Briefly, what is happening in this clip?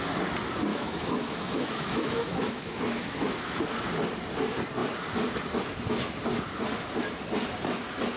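Steam-hauled passenger train under way, heard from an open carriage window: the locomotive's exhaust beats and steam over the steady clatter of the carriage wheels on the rails.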